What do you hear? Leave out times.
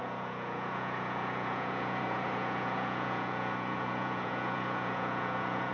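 Champion C46540 portable generator's single-cylinder four-stroke engine running steadily just after a tune-up with a new spark plug, fresh oil and a cleaned, oiled foam air filter.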